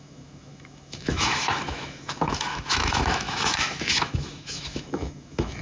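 Pages of a glossy paper catalogue being turned by hand: paper rustling and crackling with sharp snaps, starting about a second in.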